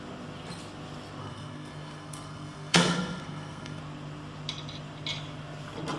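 Metal clamp parts being handled, knocking and clinking against each other and the metal machine base: one sharp clank about three seconds in, then a few lighter clinks. A steady low hum runs underneath.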